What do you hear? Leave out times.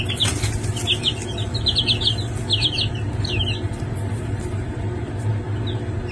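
Five-day-old chicks peeping: short high chirps in quick clusters, on and off throughout, over a steady low hum.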